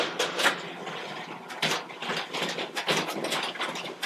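FPi4700 folder inserter starting up and running a job, feeding, folding and inserting paper into envelopes, with a dense, irregular clatter of clicks and clacks over a steady mechanical run.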